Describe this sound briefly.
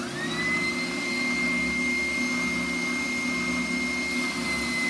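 Oscillating spindle sander switched on and running.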